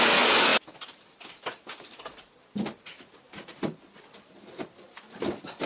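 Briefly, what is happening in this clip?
Electric jigsaw cutting a white-faced board along a straightedge guide.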